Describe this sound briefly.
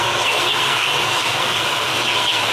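A flock of white chickens in a poultry house calling: many short, high calls overlapping, some falling in pitch, over a steady background hum.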